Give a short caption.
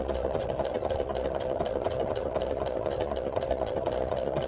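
Domestic electric sewing machine stitching steadily through hook-side Velcro tape and fabric: a running motor hum with rapid ticking of the needle.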